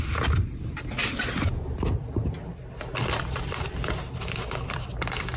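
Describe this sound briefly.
Crinkling and tearing handling noises with scattered clicks.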